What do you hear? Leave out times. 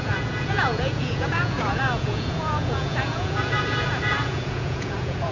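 Steady road-traffic rumble with voices over it.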